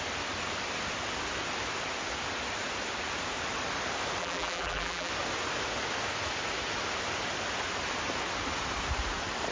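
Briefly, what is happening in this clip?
Small waterfall spilling down a rock face: a steady, even rush of falling water.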